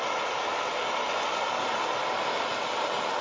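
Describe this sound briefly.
Acetylene torch flame running with a steady, loud hiss while melting sterling silver in a crucible.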